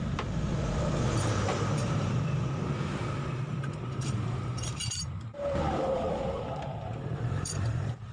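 An engine running with a steady low rumble that dips for a moment about halfway and picks up again, with a few sharp metallic clinks of spanners against the engine.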